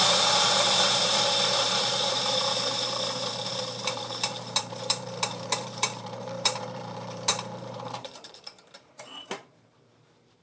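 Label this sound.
coffee grinder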